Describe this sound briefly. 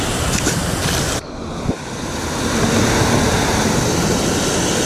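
Water pouring over a concrete canal spillway weir, a steady rushing noise, with wind on the microphone.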